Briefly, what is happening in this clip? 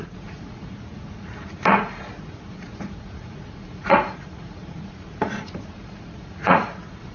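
Kitchen knife cutting strawberries on a bamboo cutting board.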